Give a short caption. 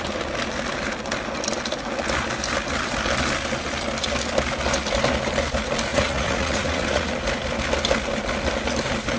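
Meat grinder running under a steady motor hum, with a gritty crunching as hard fruit candy is ground to powder and pushed out through the plate.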